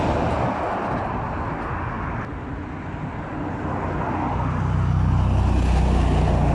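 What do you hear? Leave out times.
Steady road traffic as cars and lorries pass.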